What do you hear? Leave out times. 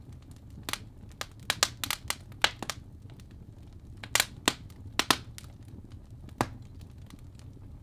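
Fireplace fire crackling: irregular sharp pops and snaps, sometimes in quick clusters, over a low steady hum of the flames.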